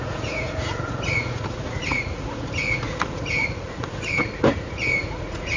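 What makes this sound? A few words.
bird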